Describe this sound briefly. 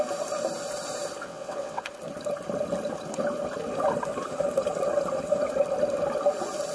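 Underwater sound heard through a dive camera housing.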